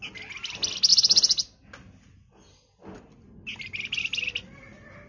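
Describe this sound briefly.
Caged Javan fulvetta (the 'Flamboyan' or wergan Jawa of Indonesian bird-keeping) calling: scattered sharp chips.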